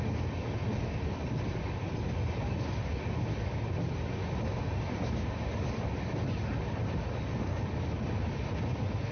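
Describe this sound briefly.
Passenger train running along the track, heard from inside the coach at a barred window: a steady low rumble of the wheels and carriage with faint scattered clicks.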